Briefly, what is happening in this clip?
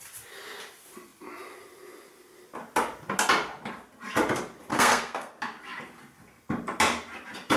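The plastic plinth panel of a Hotpoint Ariston washing machine being pried and pulled off with a tool.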